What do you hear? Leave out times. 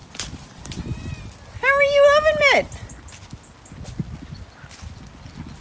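Zwartbles ewes bleating.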